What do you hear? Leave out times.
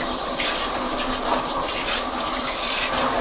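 Water running steadily from a sink tap while hands are washed under it.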